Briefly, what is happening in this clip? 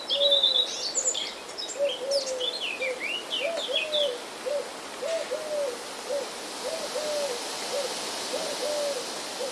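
Birdsong.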